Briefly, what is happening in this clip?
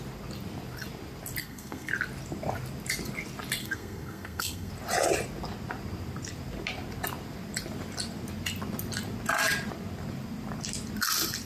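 Close-miked eating by hand: chewing and biting mouthfuls of rice, with fingers squishing and mixing rice and potato curry on a plate.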